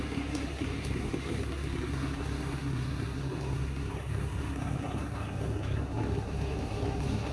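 John Deere 5105 tractor's three-cylinder diesel engine running steadily under load, pulling a mounted disc harrow through the field.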